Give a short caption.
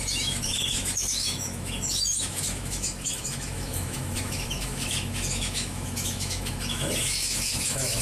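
A cageful of canaries and red siskin–canary hybrids, chirping and fluttering their wings around a water bath dish.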